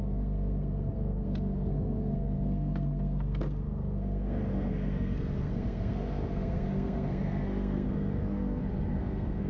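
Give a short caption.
Small boat's outboard motor running steadily under way.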